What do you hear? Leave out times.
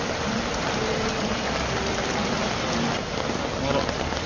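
Steady heavy rain falling, a constant even hiss with no let-up.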